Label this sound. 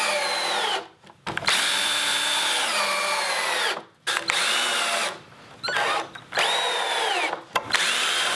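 cordless drill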